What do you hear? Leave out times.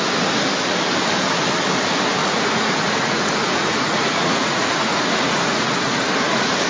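Steady, even rushing of a flash-flood torrent: fast muddy floodwater surging through a creek and over the road and car park.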